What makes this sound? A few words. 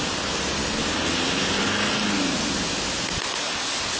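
ambient noise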